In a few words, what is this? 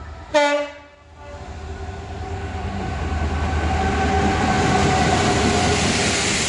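train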